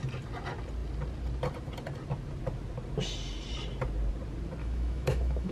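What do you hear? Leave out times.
Small clicks and taps of hands and a small screwdriver working the perforated metal antenna plate and its connector back onto an opened Mac mini (mid 2011). A few sharper clicks stand out.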